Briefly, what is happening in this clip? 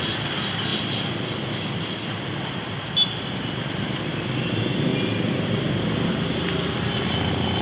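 Steady city road-traffic noise from passing vehicles.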